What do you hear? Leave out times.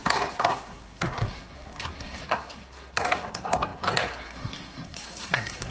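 Chrome shower valve fittings clinking and rattling as they are handled and unscrewed from the valve body, in a run of irregular short metallic knocks.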